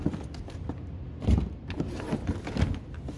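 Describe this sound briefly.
Hand rummaging through a cardboard box of clothes and small items: irregular knocks, clatters and rustling as things are shifted about.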